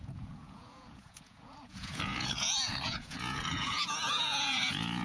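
Pigs squealing loudly and continuously, excited because they expect a feed. The squealing breaks out about two seconds in, after a low rumble.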